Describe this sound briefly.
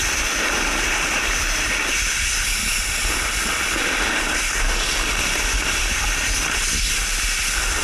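Steady hiss of a rider sliding downhill over packed snow, swelling into louder scrapes several times as the edges dig in on turns, with a low wind rumble on the microphone.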